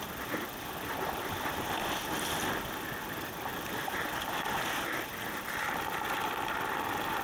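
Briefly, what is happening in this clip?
Wind buffeting the microphone and water rushing and splashing along the hull of a sailing kayak under way in strong wind, with scattered slaps of spray against the boat.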